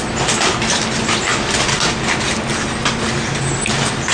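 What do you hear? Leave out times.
Hands tearing imitation crab sticks into shreds and dropping them into a plastic bowl: soft, irregular rustling and patter, over a steady low hum.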